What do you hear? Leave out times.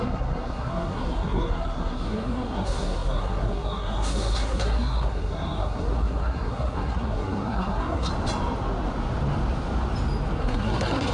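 Hong Kong double-decker tram running along its street track, heard on board: a steady low rumble of motors and wheels on rail.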